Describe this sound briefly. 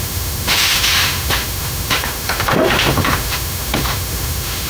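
A repaired wooden fence gate being unlatched and swung open: a sharp metal click of the latch.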